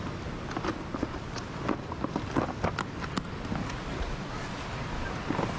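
A string of irregular clicks and knocks over a steady rush of wind and water noise.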